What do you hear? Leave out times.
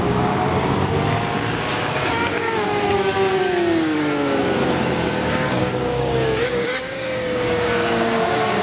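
Several racing motorcycle engines running hard at high revs on a circuit straight, their pitch overlapping, climbing as the bikes accelerate and dropping as they go by.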